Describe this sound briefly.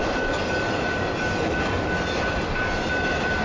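A train rolling past, its wheels rumbling and clattering on the rails.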